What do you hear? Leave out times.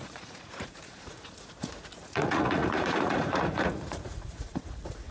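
Plastic shower gear being handled and set down.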